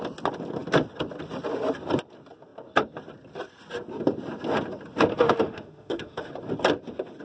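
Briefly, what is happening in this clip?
Plastic dash bezel of a Ram pickup being unclipped and handled.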